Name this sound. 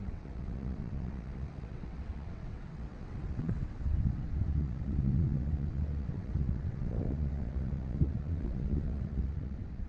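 wind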